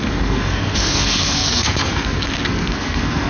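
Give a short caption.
Labeling machine cycling.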